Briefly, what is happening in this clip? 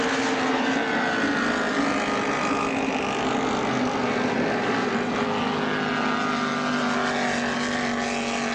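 Racing powerboat engines running at speed, a loud steady drone of several pitches that slowly sinks and rises as the boats race past.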